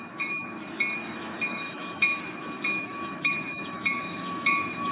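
Approaching diesel freight train rumbling low and steady, with a warning bell ringing evenly, about three strikes every two seconds.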